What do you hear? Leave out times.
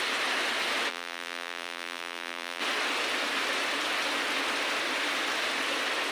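Steady downpour of rain falling on concrete and puddles, an even hiss of rainfall.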